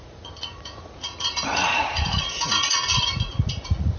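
Chime-like metallic ringing, several steady tones sounding together, swelling about halfway through and fading near the end. Gusts of wind rumble on the microphone from the middle on.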